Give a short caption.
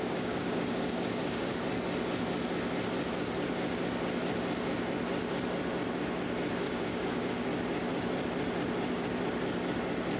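EMD F-unit diesel locomotives idling close by: a steady, even engine hum.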